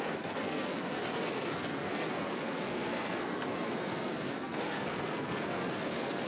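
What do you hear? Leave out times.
Strong wind buffeting the microphone in a steady, loud rush, with no clear engine note standing out.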